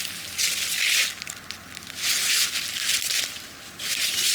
Sound effects > Natural elements and explosions
Grass and leaves rustling
Rustling in autumn leaves and grass. Recorded with a Rode NTG-3.